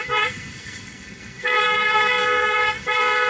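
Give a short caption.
A vehicle horn honking over road noise, all on one steady note.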